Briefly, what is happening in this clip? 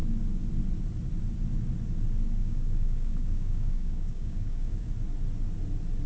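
Low rumble of a car driving, heard from inside the cabin.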